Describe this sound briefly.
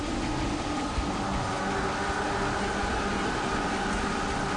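Steady noise of a wastewater treatment plant: water running and churning, with a steady machinery hum in it.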